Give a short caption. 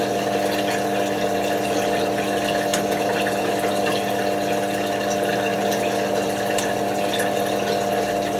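Bosch WFM4030 front-loading washing machine draining ahead of its rinse inter-spin: the drain pump hums steadily with water running through it.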